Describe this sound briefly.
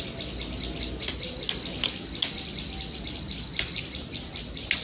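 Insects chirring steadily in a high, evenly pulsing band, with scattered sharp cracks and snaps from a person moving and working through dense undergrowth, some coming in quick runs of three.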